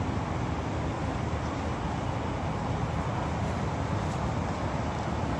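Steady low rumble of engines, even throughout, with no distinct knocks or clanks.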